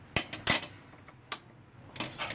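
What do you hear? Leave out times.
Dry whole spices and a metal pan and utensils being handled.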